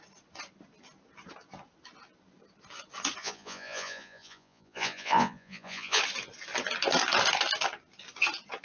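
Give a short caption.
MRE plastic and foil pouches being handled and crinkled.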